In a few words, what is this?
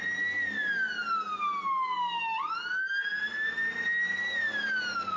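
fire engine siren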